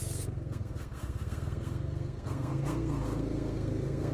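Motorcycle engine running at low riding speed, a steady drone that picks up slightly about halfway through.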